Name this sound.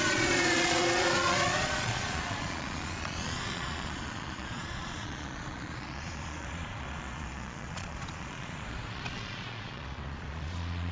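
quadcopter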